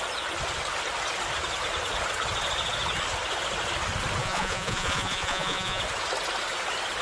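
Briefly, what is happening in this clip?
A shallow river running over stones: a steady rushing of water.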